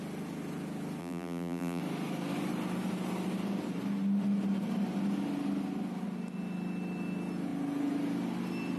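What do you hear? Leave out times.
A generator engine running steadily.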